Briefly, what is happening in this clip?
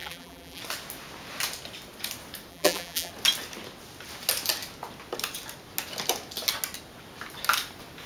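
Dogs' claws clicking, tapping and scrabbling on a wooden parquet floor as two small dogs play-fight, in quick irregular flurries.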